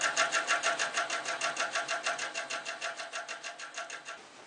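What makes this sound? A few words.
sewing machine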